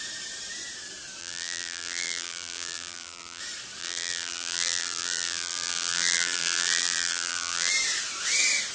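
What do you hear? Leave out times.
Small brushless FPV quadcopter in flight: its motors and propellers whine, the pitch rising and falling again and again with the throttle, over a steady airy hiss.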